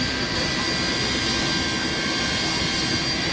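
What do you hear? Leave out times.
NSW 35 class 4-6-0 steam locomotive 3526 standing in steam on a slowly turning turntable: a steady hiss with several steady high-pitched tones running through it.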